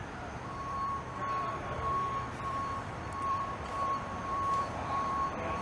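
A vehicle's reversing alarm beeping steadily, about two beeps a second, starting just under a second in, over a low background rumble.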